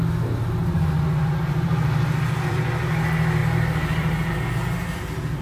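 Steady low mechanical hum, with a faint high whine rising in the middle and fading again.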